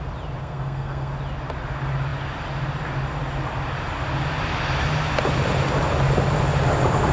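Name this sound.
diesel locomotive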